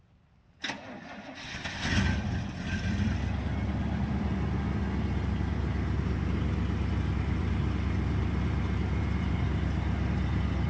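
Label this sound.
truck engine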